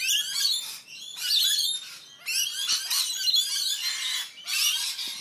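Rainbow lorikeets chattering with rapid, high-pitched squawks and chirps, then a longer, rasping screech near the end. A single sharp click about halfway through.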